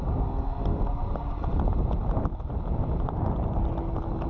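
Wind buffeting an action camera's microphone, with scattered light knocks from the hand-held pole and a faint steady drone in the background.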